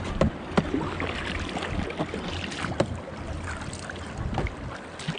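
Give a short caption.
Paddle strokes in the water as a small dinghy is paddled with a double-bladed paddle.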